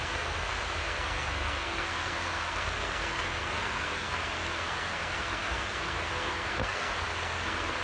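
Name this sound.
room tone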